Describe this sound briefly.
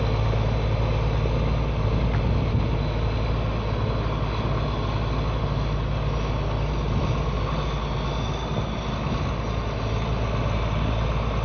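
John Deere 4450's six-cylinder turbo diesel engine idling steadily.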